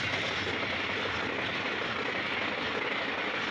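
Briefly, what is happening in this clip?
Pakistan Railways passenger train running past a level crossing at close range: a steady, loud noise of wheels on rails.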